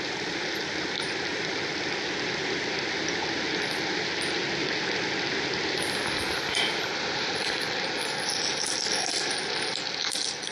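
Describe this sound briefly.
Brown trout frying gently in a pan over a Jetboil gas burner on low heat: a steady sizzle.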